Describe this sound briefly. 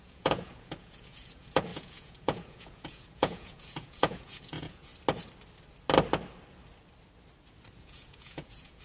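Fireworks going off.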